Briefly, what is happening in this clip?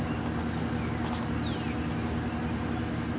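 A motor runs with a steady low hum. Over it come a few short, falling whistled bird calls.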